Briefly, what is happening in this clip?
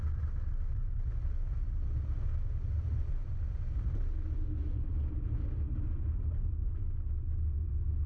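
BMW E46's engine running hard at track speed through corners and straights, under a heavy, steady low rumble of wind and road noise at the open driver's window.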